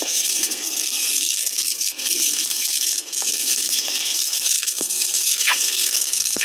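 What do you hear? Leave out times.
Water from a garden hose spraying and pattering onto grass: a steady high hiss with scattered light ticks and splashes.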